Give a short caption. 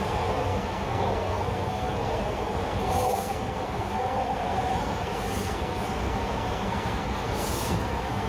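Bombardier T1 subway train running between stations, heard from inside the car.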